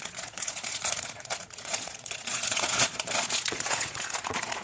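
Packaging being handled: a dense crinkling and rustling that goes on for about five and a half seconds, then stops.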